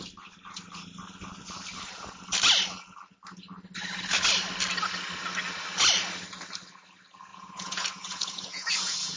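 Impact wrench rattling in three short bursts about a second and a half to two seconds apart, undoing the mounting nuts of a truck's brake chamber on the axle, with lighter clatter of tools and parts in between.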